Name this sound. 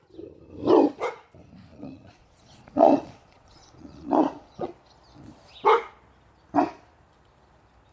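dog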